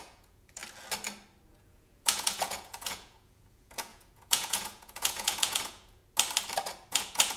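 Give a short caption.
Red portable typewriter being typed on in bursts of quick key strikes.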